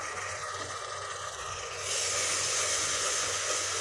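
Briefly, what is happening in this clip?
Ginger-garlic paste and shallots sizzling in hot oil in a pressure cooker as a wooden spatula stirs them.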